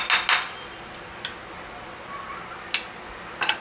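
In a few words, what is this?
slotted spoon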